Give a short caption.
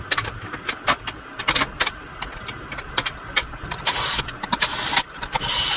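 Irregular sharp clicks and clatter of tools and metal parts being handled while a Prius hybrid battery pack is taken apart, over a steady faint hum.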